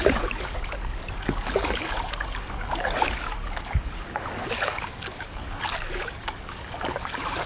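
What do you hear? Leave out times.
Paddle strokes of an inflatable kayak on calm water.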